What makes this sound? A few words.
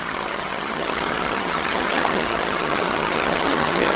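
creek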